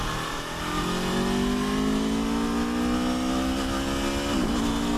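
Aprilia Tuono V4's V4 engine on its stock exhaust, accelerating hard, its pitch climbing steadily, with a brief dip at an upshift about four and a half seconds in. Wind rumbles underneath.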